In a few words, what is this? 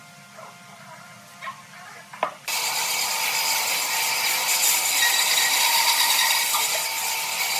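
bandsaw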